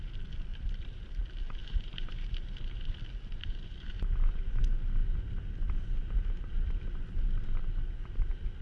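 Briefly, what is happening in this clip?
A mountain bike on the move: wind rumbling on the microphone, with a constant crackle and rattle from the ride.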